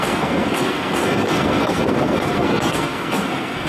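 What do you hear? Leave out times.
Railway passenger coaches rolling past slowly, their wheels clacking over rail joints and pointwork in a fast, uneven run of clicks.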